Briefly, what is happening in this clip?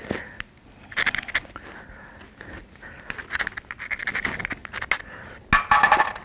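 Pieces of Georgetown flint clinking and scraping against each other as they are picked up and handled.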